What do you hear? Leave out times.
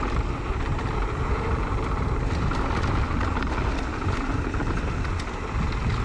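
Wind buffeting the microphone and mountain bike tyres rolling fast over a dirt trail: a steady loud rushing, with scattered small rattles and knocks from the bike over bumps.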